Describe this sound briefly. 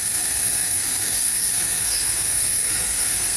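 A 0 gauge model steam locomotive running slowly tender-first along the track.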